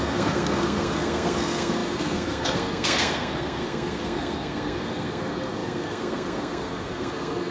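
Industrial waste shredder and its conveyor running steadily with a low hum. There is one sharp, loud crack about three seconds in, as a piece of material is broken.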